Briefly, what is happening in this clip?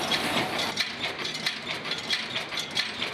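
Multi-station bolt former (cold-heading machine) running, a fast rhythmic mechanical clatter of its forming strokes.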